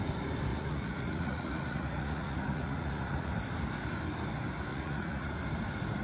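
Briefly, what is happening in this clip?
Hand-held gas flame torch running with a steady, loud roar of burning gas as it singes the bristles off a slaughtered pig's carcass.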